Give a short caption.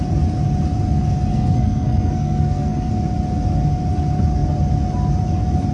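Kawasaki C151 metro train heard from inside the carriage while running along the track: a steady rumble with a constant whine above it.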